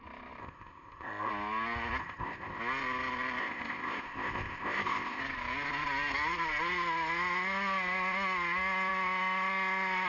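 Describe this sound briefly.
Dirt bike engine revving hard under load up a steep dirt hill, its pitch wavering with the throttle.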